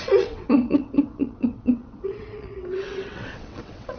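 A person laughing in a quick run of short bursts, then one steady held vocal note near the middle.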